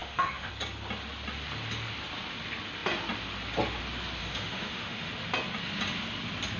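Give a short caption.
Vegetables sizzling in hot oil in a metal kadai while a long metal spoon stirs them.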